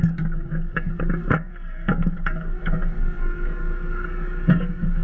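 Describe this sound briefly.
Hitachi EX22 mini excavator's diesel engine running steadily while driving the hydraulic log splitter. Frequent sharp knocks and clanks from the splitter and the wood sound over the engine.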